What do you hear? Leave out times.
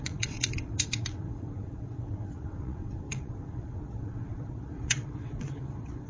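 Small sharp clicks from handling crochet work and tools.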